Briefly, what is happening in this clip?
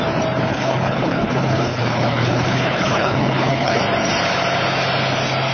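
T-55 tank driving, its V-55 V12 diesel engine running steadily under a loud, even drone with a steady whine.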